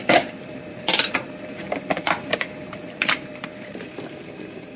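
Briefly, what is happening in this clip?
A string of sharp clicks and taps as a plastic miso tub is handled and its foil lid peeled back, with a spoon knocking against it.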